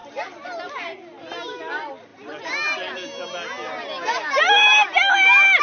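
Children's voices chattering and calling out, getting louder about two-thirds of the way in, with high-pitched drawn-out shouts near the end.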